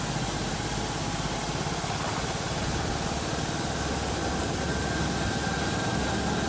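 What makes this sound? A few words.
motorcycle engine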